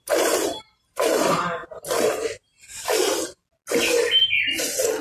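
Cow being milked by hand into a steel pail: milk squirting into the milk already in the pail in short spurts, one with each squeeze, about one a second.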